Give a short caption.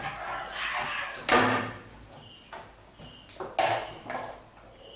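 Plastic toy truck pushed, dragged and bumped about on a wooden platform by baby monkeys: irregular knocks and rattles against the wood.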